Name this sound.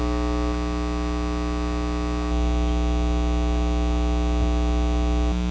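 electrical hum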